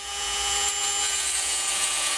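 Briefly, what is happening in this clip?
RYU RDG 3.2 mini die grinder running at high speed with a small red disc, cutting and trimming hard plastic with a steady whine and a rasping scrape.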